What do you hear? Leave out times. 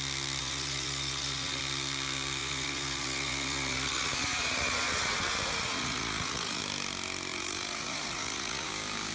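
Super stock garden tractor engine at full throttle pulling a weight-transfer sled, a loud, steady high-revving drone.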